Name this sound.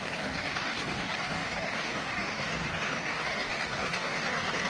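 tractor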